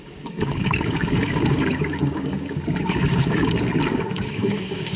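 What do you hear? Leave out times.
A scuba diver breathing through a regulator underwater.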